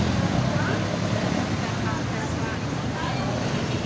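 Steady traffic noise at a busy intersection: the engines of cars, jeepneys and motorcycle tricycles running in a continuous low rumble, with faint voices mixed in.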